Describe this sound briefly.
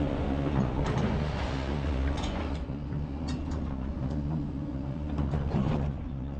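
Kobelco hydraulic excavator running steadily under load as it digs hard black sand and rock, its engine a constant low drone with a steady tone over it and scattered knocks of stone against the bucket.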